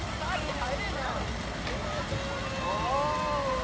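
Voices of children and adults calling and chattering across a playground, over a steady low rumble of outdoor background noise.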